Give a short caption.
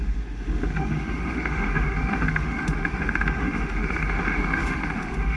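Driveline of a 2016 Polaris RZR 1000 heard from underneath while driving. Under the low running of the engine there is a high, many-toned whine, the front differential noise the owner is documenting on an almost new machine.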